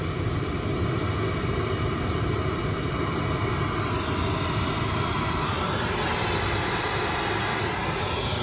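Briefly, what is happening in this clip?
Diesel generator (a 5.5 kW Varan unit) running at a steady drone.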